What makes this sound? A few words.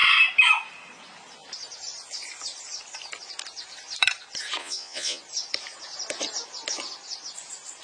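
rooster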